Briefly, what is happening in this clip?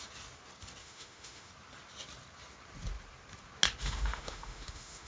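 Foil trading-card booster pack wrappers crinkling and tearing as they are opened by hand, in irregular bursts, with three dull thumps scattered through.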